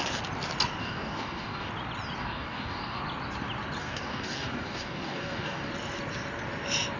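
Steady outdoor background noise with a few sharp clicks and knocks, the loudest about half a second in, from a metal outdoor chest-press fitness machine being pushed.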